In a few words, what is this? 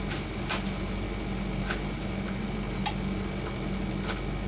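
kitchen knife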